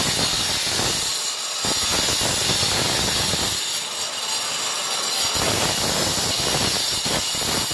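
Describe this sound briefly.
Corded handheld angle grinder cutting into a concrete floor slab: a loud, steady, hissing grind.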